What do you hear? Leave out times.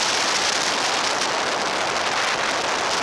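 Wind rushing over the microphone of a camera mounted on a moving motorcycle.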